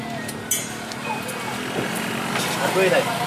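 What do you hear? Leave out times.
A steady low engine hum from a nearby vehicle.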